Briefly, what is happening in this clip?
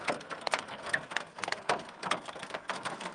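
Hail and rain pelting a car, heard from inside the cabin: a dense, steady clatter of small sharp impacts.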